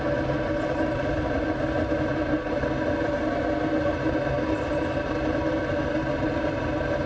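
A burner rig running, its hot exhaust flowing out of the open end of a long metal pipe as a loud, steady, engine-like drone that holds one pitch with several steady overtones.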